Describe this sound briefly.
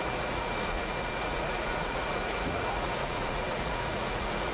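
Steady machinery hum and hiss with high, even whining tones.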